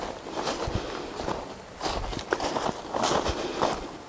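Footsteps walking through fallen leaves on a woodland track, soft irregular crunches about every half second to a second.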